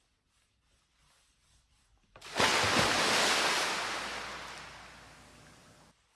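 A loud rushing noise that starts suddenly about two and a half seconds in, fades steadily for about three seconds and then cuts off abruptly.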